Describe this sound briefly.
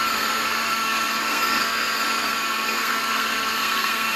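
Electric motor and propeller of an AXN foam RC plane in flight, heard from its onboard camera: a steady motor whine with a constant low hum over a rush of noise.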